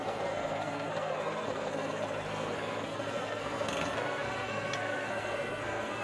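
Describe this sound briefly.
Diesel engines of a John Deere 5045 D tractor and a JCB 3DX backhoe loader running steadily.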